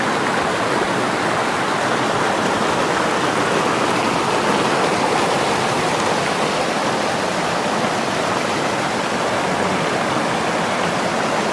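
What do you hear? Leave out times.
Mountain stream rushing and splashing over boulders in small cascades, a steady, even rush of water.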